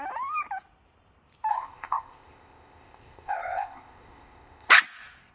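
A puppy whining in short, high whimpers, four in all, that bend up and down in pitch. One sharp click about four and a half seconds in is the loudest sound.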